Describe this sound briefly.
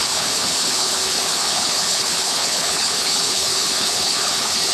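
Sawmill machinery running: a steady hissing, humming noise from the headrig band saw and powered conveyor rollers. Its pitch and level shift abruptly several times.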